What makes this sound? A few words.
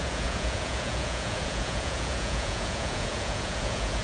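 fountain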